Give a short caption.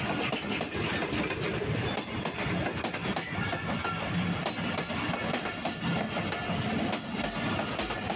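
Passenger coaches of a Pakistan Railways express train rolling past close by, steel wheels clattering steadily over the rail joints.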